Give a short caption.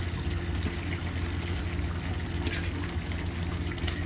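Potato and aubergine curry simmering in a pan on a lit gas stove: a steady low hum with a soft, even bubbling hiss, and a couple of faint brief rustles.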